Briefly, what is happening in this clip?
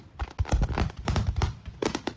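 Aerial fireworks in a rapid, dense barrage: many bangs overlapping one another, with crackling.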